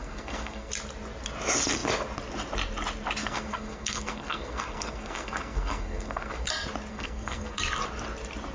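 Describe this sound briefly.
Mukbang eating sounds: chewing and biting food, with a fork and spoon clinking and scraping on a ceramic plate in short, irregular clicks.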